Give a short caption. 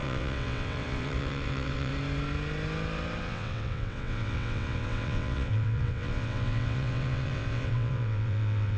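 Yamaha Tracer 900's three-cylinder engine under way, its revs climbing and dropping again and again as the bike is ridden through a run of bends, with sudden pitch steps between the climbs.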